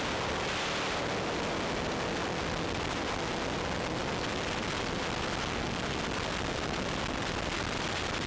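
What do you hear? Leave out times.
Racing kart's engine running at speed, heard from an onboard camera and mixed with heavy wind noise on the microphone. It is very loud and steady throughout.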